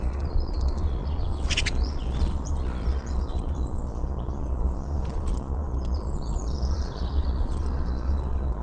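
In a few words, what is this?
songbird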